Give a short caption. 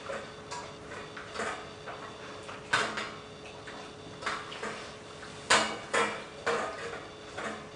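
Boxer puppy eating from a stainless steel bowl in a stand, its muzzle knocking the metal bowl into irregular ringing clinks and clatters.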